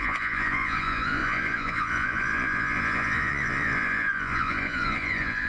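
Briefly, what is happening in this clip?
Small remote-controlled robot's electric drive motors and gears whining as it drives, the pitch rising and falling with its speed.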